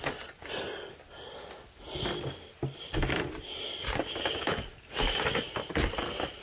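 Footsteps on a floor strewn with debris: irregular crunches and scuffs of broken panelling and paper underfoot.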